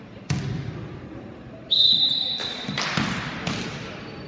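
A referee's whistle blown once for about a second, a steady shrill tone and the loudest sound here. Sharp ball impacts ring out on a gym floor before and after it.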